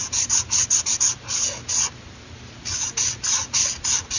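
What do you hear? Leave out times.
Felt-tip marker scratching across paper in quick back-and-forth shading strokes, in runs of rapid strokes separated by short pauses.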